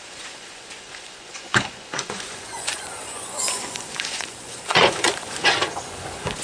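A few sharp knocks and clatters, the loudest a little past four and a half seconds in, followed by several smaller ones.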